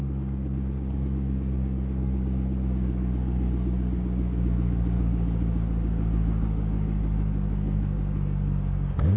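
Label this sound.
car exhaust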